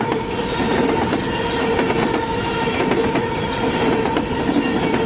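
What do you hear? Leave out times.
Coal train's railcars rolling past, wheels clacking over the rail joints, with a steady high-pitched whine throughout.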